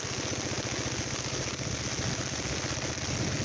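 Motorcycle engine running steadily under way, its exhaust a fast, even low pulse over a steady hiss.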